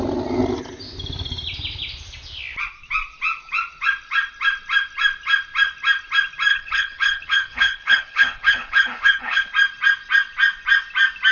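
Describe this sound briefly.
A string of different animal calls.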